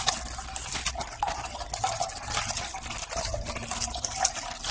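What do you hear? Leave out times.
Steady crackling rustle of a black fabric Tumi McGuire travel toiletry kit being handled and opened, full of small clicks, with a faint wavering hum underneath.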